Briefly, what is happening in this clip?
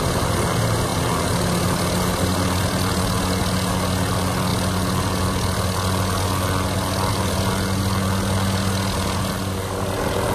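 Hughes 500D helicopter's turbine and five-blade main rotor running loud and steady as it lifts off into a hover and departs.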